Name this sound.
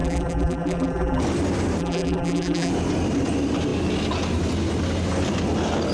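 freight train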